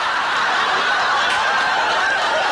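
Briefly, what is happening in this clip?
A studio audience laughing, many people at once in a steady, continuous wave of laughter.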